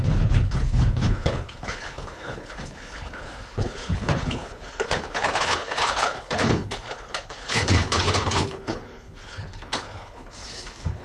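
Handling noise: a string of clicks and knocks of plastic and wood, with dull thumps, as a person fumbles with a white videotape case and presses against a wooden cabinet holding a tape deck.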